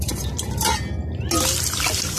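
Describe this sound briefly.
A hand swishing unhusked paddy rice grains around in water in a stainless steel bowl to rinse them.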